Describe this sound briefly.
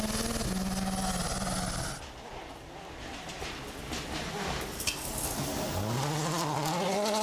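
Rally cars on a gravel stage, driven at full throttle, in four short takes with abrupt cuts between them. The engine pitch climbs and drops repeatedly through hard revving and gear changes as each car approaches and passes.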